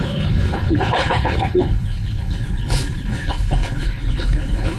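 Chickens clucking, a cluster of short calls about a second in and a few more later, over a low steady rumble.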